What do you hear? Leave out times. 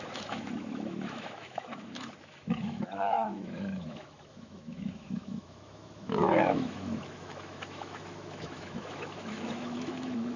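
Lions growling and snarling in irregular bursts as they feed together on a kill in shallow water.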